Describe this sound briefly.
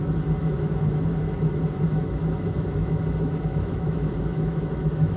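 A steady low machine hum with fixed tones, unchanging throughout.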